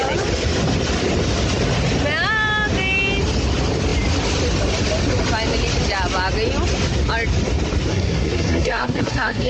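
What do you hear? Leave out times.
Steady rumble and rush of a moving passenger train heard from inside the carriage with the windows open, with passengers' voices breaking through now and then.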